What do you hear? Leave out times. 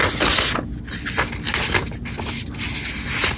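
A stack of thin paper, cardstock and vellum sheets being leafed through and flicked by hand.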